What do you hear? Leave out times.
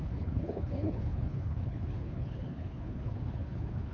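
Rock pigeons cooing, several short soft coos, over a steady low rumble.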